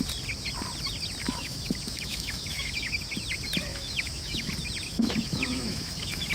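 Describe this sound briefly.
A hen and her chicks: many short, high chick peeps keep coming with a few lower clucks, over a steady high hiss.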